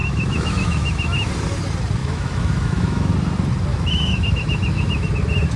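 Several motorcycle engines idle and creep forward in dense traffic, a steady low rumble. Over it a shrill trilling whistle is blown twice: once at the start for about a second and a half, and again from about four seconds in.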